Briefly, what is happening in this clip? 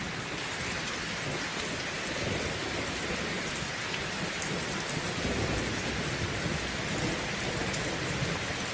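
Steady heavy rain.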